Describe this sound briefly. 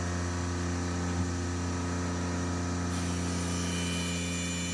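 Table saw motor running steadily as a long ash board is ripped along the fence.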